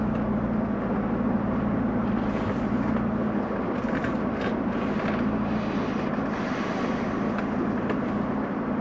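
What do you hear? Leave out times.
Toyota Tacoma pickup's engine running steadily at low speed as the truck creeps over rough ground, heard from inside the cab, with a few faint light clicks and crunches.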